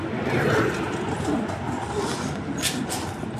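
A bird calling in low, soft notes over a steady street background hum, with two short sharp clicks about two and a half seconds in.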